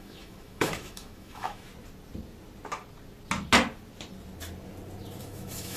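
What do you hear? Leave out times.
Small kitchen handling sounds as a silicone pastry mat is spread on a granite counter and a rolling pin is handled on it.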